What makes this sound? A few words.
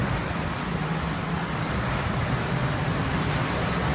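truck engine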